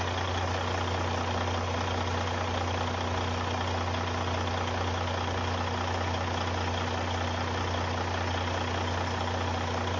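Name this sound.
diesel engine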